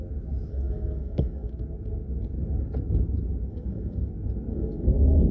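Low road and tyre rumble inside a slowly moving car's cabin, with one sharp click about one and a half seconds in and a faint whine that falls in pitch near the end as the car slows.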